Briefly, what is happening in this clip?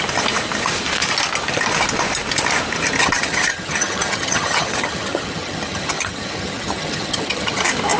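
Irregular small clicks, clinks and rattles of hard objects being handled.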